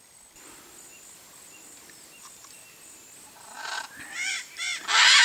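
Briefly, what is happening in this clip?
Blue-and-yellow macaw squawking.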